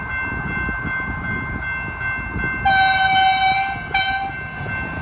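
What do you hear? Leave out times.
Level crossing bells ringing steadily with a regular tick, while an approaching V/Line VLocity train sounds its horn.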